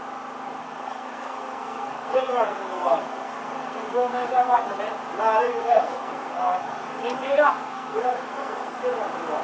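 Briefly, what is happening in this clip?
Race car engine idling.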